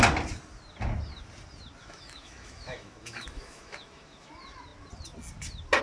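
A metal door slams shut with a loud bang, followed by a second, smaller knock about a second later. Birds then chirp faintly with short, repeated downward-sweeping chirps.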